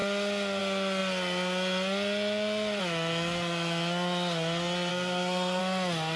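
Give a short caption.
Gas chainsaw cutting off the coop's wooden posts: it runs at full throttle with its pitch dipping and wavering under load.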